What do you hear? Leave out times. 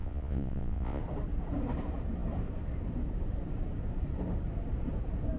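Tobu Urban Park Line electric train running at speed, heard from inside the front car: a steady low rumble of wheels on rail with occasional clicks from the track.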